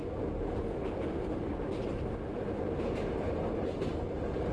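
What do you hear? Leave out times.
Diesel railcar running along the line, heard from inside the driver's cab: a steady rumble of engine and wheels on rail.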